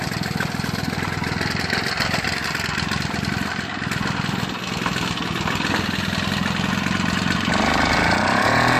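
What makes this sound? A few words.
lawn mower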